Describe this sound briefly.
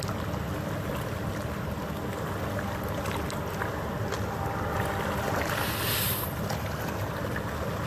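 Steady low rumble of a departing cruise ship's engines heard at a distance across the harbour, with a faint steady hum.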